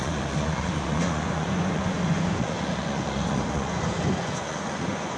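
Distant jet engines of an Airbus A340-300, its four CFM56 turbofans at low taxi power, making a steady rumble with a low hum. The sound eases off slightly about four seconds in.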